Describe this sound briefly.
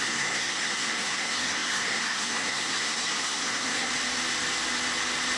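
Electric kitchen blender running.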